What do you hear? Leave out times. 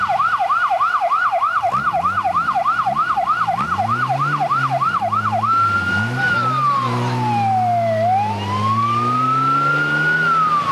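Police car engine and road noise heard inside the patrol car.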